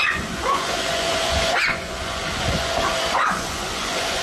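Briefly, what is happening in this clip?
Deerma DX700 stick vacuum cleaner running steadily.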